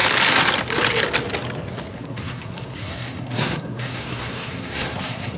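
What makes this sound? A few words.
plastic wrap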